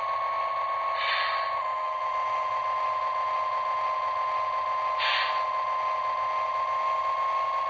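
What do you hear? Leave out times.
Lionel LionChief Plus GP-7 O gauge locomotive, shell off, running with a steady whine from its electric motors and gearing while each end is lifted in turn to find the motor behind its shimmy.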